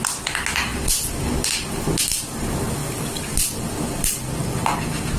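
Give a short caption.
Melon seeds frying in hot oil in a steel mesh strainer: a faint sizzle with irregular sharp pops and crackles, about fifteen of them.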